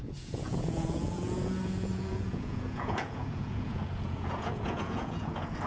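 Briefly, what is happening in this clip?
Heavy diesel machinery running steadily: a Caterpillar 966D wheel loader's six-cylinder diesel engine close by, with an excavator working beside it.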